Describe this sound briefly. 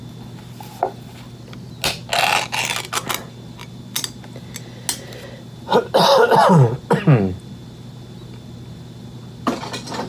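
A plastic fork clicking and scraping against the inside of an opened metal can of Vienna sausages, a few separate clicks with a short rustling scrape.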